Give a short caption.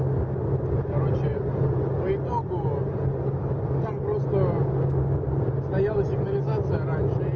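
Steady drone of a car's engine and tyres heard from inside the cabin while driving at road speed, holding an even pitch throughout.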